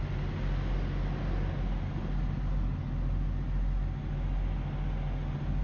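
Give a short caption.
Diesel engine of a Volvo VNL860 semi truck running steadily at low speed, heard from inside the cab as the truck creeps across the yard.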